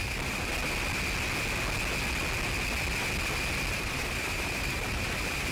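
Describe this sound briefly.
Loud, steady rushing noise of wind on the microphone and road noise from a moving vehicle, with a constant high hiss on top.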